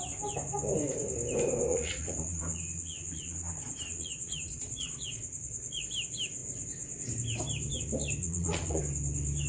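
Domestic chickens vocalising at roost: soft low clucks in the first couple of seconds, then short high chirps in twos and threes throughout. A steady high trill runs underneath, and a low hum comes in about seven seconds in.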